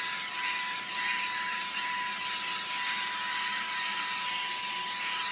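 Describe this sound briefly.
A Revlon blow-dryer brush running, with a steady rush of air and a high motor whine.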